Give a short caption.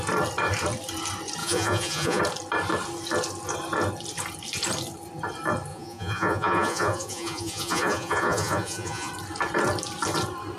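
Fingers squishing and mixing a wet herb-and-oil chermoula with water on a ceramic plate.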